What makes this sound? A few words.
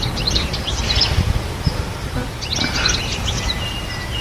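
bird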